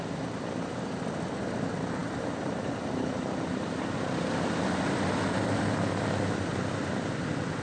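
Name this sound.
aircraft engine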